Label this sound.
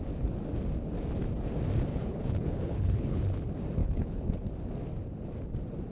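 wind noise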